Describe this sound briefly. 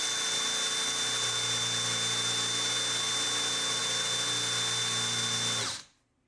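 Electric hand drill running steadily as its bit bores into the metal back plate of a combination padlock clamped in a vise.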